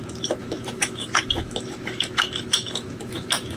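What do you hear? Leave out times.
Close-miked mouth sounds of a person chewing a mouthful of food with lips closed: irregular wet clicks and smacks.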